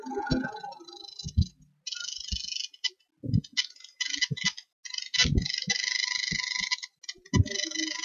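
Computer mouse clicking and its scroll wheel ticking at an irregular pace, heard as scattered short clicks with stretches of faint hiss between them.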